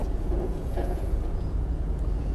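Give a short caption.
A steady low rumble with a light even hiss underneath.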